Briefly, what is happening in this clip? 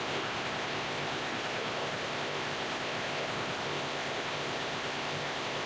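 Small waterfall pouring down a rock slope into a pool: a steady, even rush of falling water.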